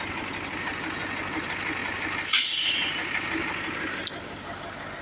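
Mertz 3250 floater's diesel engine running steadily at idle, with a short, loud hiss of released air about two and a half seconds in, like an air brake or air system venting.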